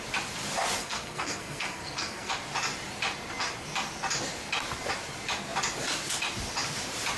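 Motorised baby swing clicking over and over, about three short ticks a second, some in quick pairs, while a toddler climbs about on its seat.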